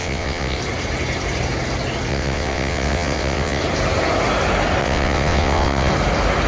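Drying blowers of an Istobal M12+ rollover car wash running in the intermediate drying pass: a steady rush of air with a low hum underneath, growing slightly louder past the halfway point.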